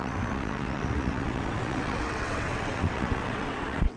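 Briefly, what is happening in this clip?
Steady outdoor background noise: distant road traffic with wind rumbling on the microphone.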